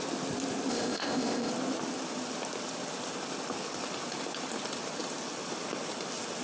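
Potato pancake batter sizzling in hot oil in a frying pan: a steady, even frying hiss. Small scattered clicks come from a metal spoon pressing and spreading the batter against the pan, with one sharper click about half a second in.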